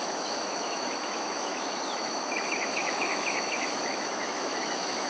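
Steady, high-pitched drone of insects in several pitched bands over an even background hiss, with a quick run of short chirps about two and a half seconds in.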